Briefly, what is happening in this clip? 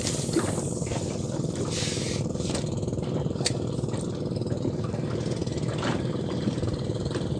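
Handling noise from a spinning fishing rod and reel.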